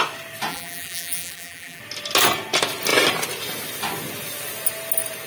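Drained boiled rice tipped from a strainer into a metal pot of melted jaggery, with knocks and clinks of the utensil against the pot. The loudest clatter comes about two seconds in.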